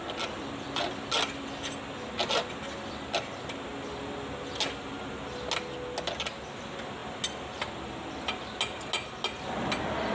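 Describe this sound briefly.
A hand wrench working the hub bolts on a Kubota tractor's rear wheel: sharp metallic clicks and clinks at irregular intervals.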